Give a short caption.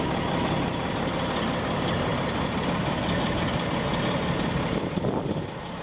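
Diesel engine of a 2007 Freightliner Columbia sleeper tractor idling steadily.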